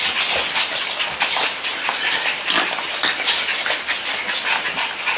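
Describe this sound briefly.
Four-week-old puppies moving about on a tile floor: a steady patter of small claw clicks and scuffs, with faint puppy whimpers and panting among them.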